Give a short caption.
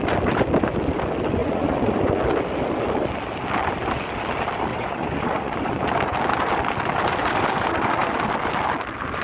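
Wind rushing and buffeting over the microphone of a camera on a moving motorcycle, with the bike's road and engine noise underneath.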